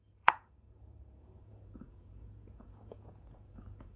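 A single short, sharp pop about half a second in, then faint room tone with a few soft little clicks.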